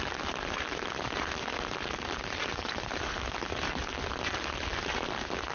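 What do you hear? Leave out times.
Steady rain pattering on an umbrella overhead, a dense, even tapping of many drops, recorded binaurally.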